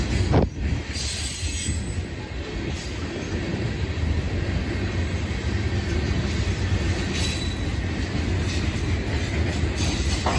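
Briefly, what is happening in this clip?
Freight train's loaded hopper and gondola cars rolling past: a steady rumble and clatter of steel wheels on rail.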